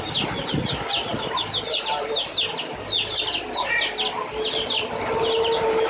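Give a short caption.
Black-naped oriole calling.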